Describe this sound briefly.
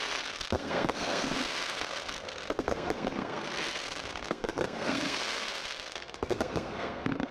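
Aerial fireworks bursting in rapid succession, many sharp bangs and dense crackling stars one after another.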